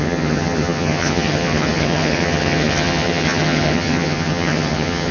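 Steady rushing of sea waves washing on the shore, with wind noise on the microphone.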